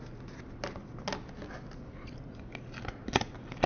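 Light, scattered clicks and crinkles of trading cards and foil card packs being handled on a tabletop: a couple about a second in, then several close together near the end.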